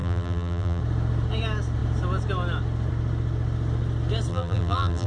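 A vehicle's engine running steadily, heard from inside the cab as a loud, even low hum, with short bits of voice about one and a half seconds in and near the end.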